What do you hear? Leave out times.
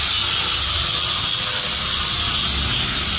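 Hand-held electric polisher with a 3,000-grit polishing pad running steadily on granite, the final polishing step.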